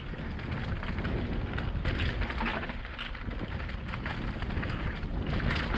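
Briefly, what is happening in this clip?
Mountain bike descending a dirt singletrack: tyres crunching over dirt, leaves and roots, with the bike clattering and rattling over bumps and wind rumbling on the camera microphone.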